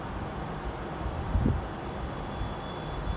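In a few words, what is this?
background noise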